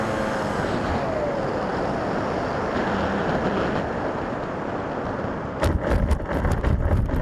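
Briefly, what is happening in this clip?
Radio-controlled FPV model plane landing on grass, heard from its onboard camera.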